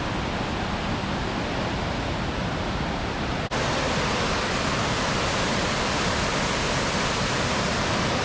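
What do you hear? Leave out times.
River rapids and a wide, low waterfall rushing and pouring over rock ledges: a loud, steady rushing of white water that changes abruptly a few times in tone and strength.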